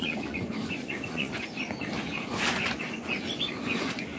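Rapid high chirping, several short notes a second, over footsteps on a wooden boardwalk and a steady low background rumble.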